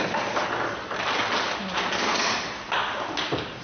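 Table tennis balls clicking off bats and tables: irregular sharp ticks, several a second at times, over a steady hall hiss.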